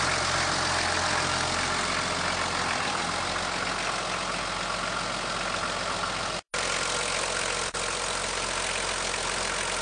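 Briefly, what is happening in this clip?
Toyota HJ45 Land Cruiser's inline-six diesel engine idling steadily, heard close at the open engine bay.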